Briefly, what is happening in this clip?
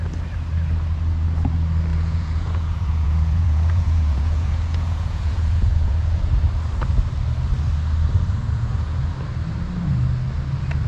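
Steady low rumble of road traffic, its pitch shifting a little as vehicles pass, with a few faint ticks.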